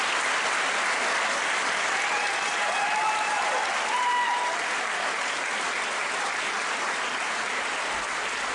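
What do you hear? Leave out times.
Audience applauding steadily.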